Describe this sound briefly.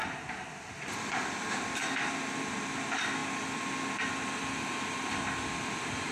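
Rotary auger piling rig drilling: its engine running steadily.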